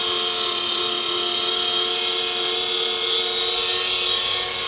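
Automatic dog brush's small electric motor running with a steady hum while held against hair.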